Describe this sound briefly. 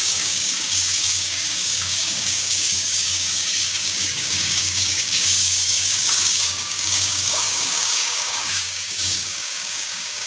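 Oil heating in a kadhai over a gas burner.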